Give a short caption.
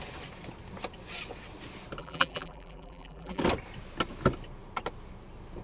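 Car cabin hum from a slow-moving car: a low, steady engine and road noise.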